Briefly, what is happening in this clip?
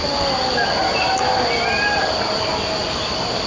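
A steady high insect drone with short whistled bird calls scattered through it, several of them sliding upward.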